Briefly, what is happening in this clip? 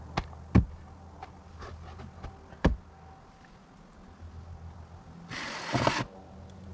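Power drill run in four short bursts, the later two longer and louder, with scattered sharp knocks and taps of boards and tools between them.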